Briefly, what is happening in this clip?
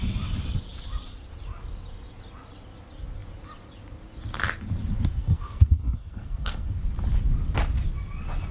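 Wind rumbling on a handheld camera's microphone, with scattered footsteps and handling knocks as the camera-holder walks.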